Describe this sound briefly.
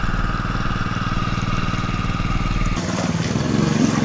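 Small gasoline outboard motor running steadily as it pushes a small boat along.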